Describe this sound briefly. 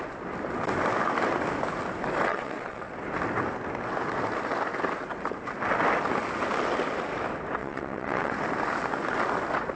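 Skiing downhill: ski edges scraping and carving on groomed snow, with wind on the helmet-mounted microphone.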